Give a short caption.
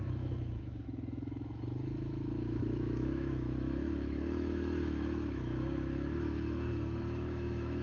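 Dirt bike engine running as it is ridden along a rough trail, its pitch rising and falling with the throttle.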